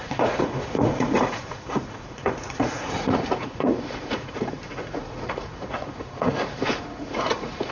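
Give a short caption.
Irregular clicks, taps and knocks of a flat screwdriver prying plastic push clips out of a car's plastic wheel-arch liner, with the liner flexing and knocking as it is handled.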